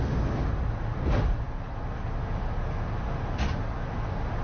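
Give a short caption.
Kintetsu electric train heard from inside the driver's cab: a steady low rumble as it moves off from a station and runs along the line.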